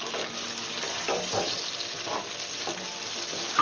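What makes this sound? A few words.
frying food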